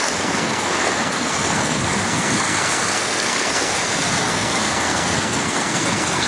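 Small sea waves breaking and washing through the shallows, a steady rushing surf noise without pause.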